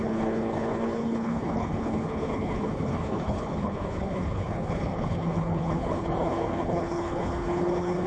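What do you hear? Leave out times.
Ferrari 488 Pista's twin-turbo V8 heard from inside the cabin, running hard on a track lap. Its pitch rises and falls with speed and steps down abruptly several times, each step with a short crack.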